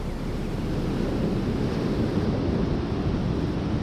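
Ocean surf washing against a rocky shore, a steady rushing noise, with wind buffeting the microphone.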